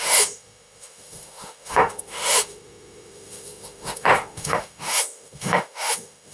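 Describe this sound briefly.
Chef's knife chopping boiled beetroot on a wooden cutting board.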